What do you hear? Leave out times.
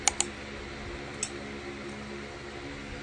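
Wooden clothes hangers clicking against each other and the closet rail as clothes are pushed along.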